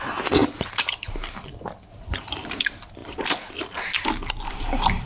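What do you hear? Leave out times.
Close-miked wet chewing and mouth sounds of eating fufu with egusi soup: many irregular sticky smacks and small clicks, with a few louder smacks.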